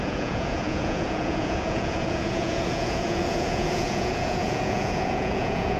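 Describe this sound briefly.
W7 series Shinkansen train pulling away from the platform, its traction motors giving a whine that climbs slowly and steadily in pitch as the train speeds up, over running noise.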